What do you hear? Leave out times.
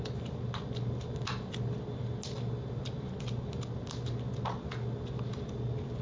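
White slime being poked, pressed and kneaded by fingers as blue lipstick is mixed in, giving irregular small clicks and pops over a steady low hum.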